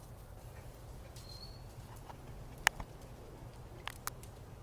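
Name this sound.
lamb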